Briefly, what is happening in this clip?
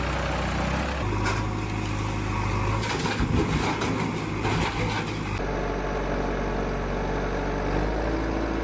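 Vehicle engine idling steadily.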